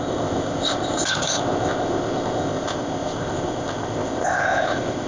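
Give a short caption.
Metal utensils clinking and knocking against a cast iron Dutch oven and a ceramic plate as a baked loaf is lifted out and set down: a few scattered knocks.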